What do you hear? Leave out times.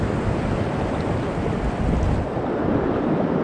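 Swollen river water rushing and splashing right at a microphone held at the water's surface.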